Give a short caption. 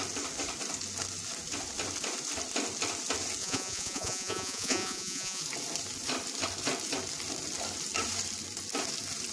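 Beaten eggs sizzling in hot vegetable oil in a nonstick kadai, with a steady hiss, while a wooden spatula stirs and breaks them into small scrambled bits, giving many light scrapes and taps on the pan.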